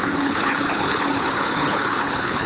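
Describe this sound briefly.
Fiat 640 tractor's diesel engine running steadily and loud.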